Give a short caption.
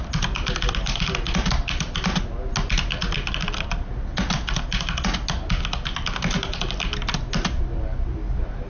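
Computer keyboard being typed on in several bursts of rapid keystrokes, over a low steady hum.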